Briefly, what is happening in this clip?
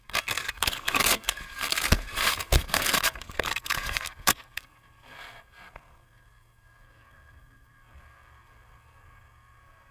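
Wind rushing over the microphone of a harness-mounted camera in paragliding flight.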